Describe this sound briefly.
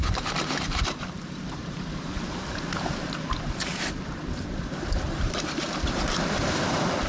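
Wind gusting on the microphone aboard a small fishing boat, over a wash of sea water.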